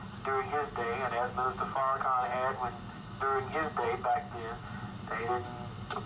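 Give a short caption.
Speech only: a voice talking steadily with a thin, narrow, radio-like sound.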